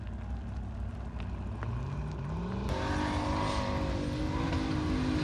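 Formula Offroad buggy engine revving hard under load on a steep dirt hill climb, with the pitch rising in pulls. About two and a half seconds in, the sound switches abruptly to a second buggy's louder, higher, wavering engine note with a hiss of spraying dirt.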